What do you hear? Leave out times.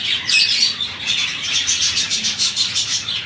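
Budgies chattering and chirping steadily.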